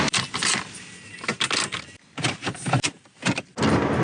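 Getting into a car: a string of separate clicks and knocks from the car door and its fittings, with a couple of brief silent breaks.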